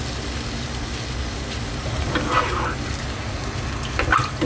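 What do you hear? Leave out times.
Chicken pieces sizzling and being stirred in a frying pan.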